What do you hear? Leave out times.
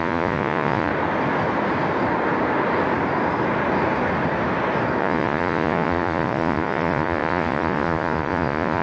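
Steady tyre and road noise of a car driving along a multi-lane city road, picked up by a microphone mounted on the car, with the sound of surrounding traffic.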